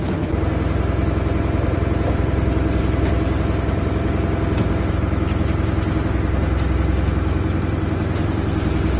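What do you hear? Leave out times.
A boat's engine running steadily.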